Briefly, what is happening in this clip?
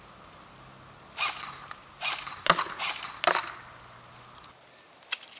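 S&T G36C Sportsline airsoft electric gun firing single semi-automatic shots, each a sharp crack from the gearbox and piston.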